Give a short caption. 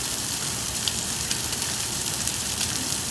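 Meat sizzling on a Korean barbecue tabletop grill plate: a steady hiss with small crackles.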